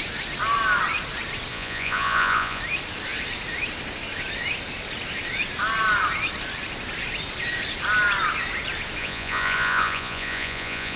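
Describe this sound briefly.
Summer countryside ambience.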